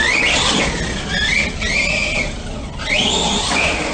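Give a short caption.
Brushless electric motor of a Remo Hobby Dinosaurs Master 5 RC monster truck, running on a 3S battery, whining and repeatedly rising and falling in pitch as the throttle is opened and eased. A few short knocks come in among the whine.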